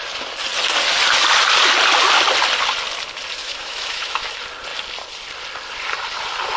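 Mountain bike tyres hissing and splashing through standing water on a flooded track, swelling about half a second in and again near the end.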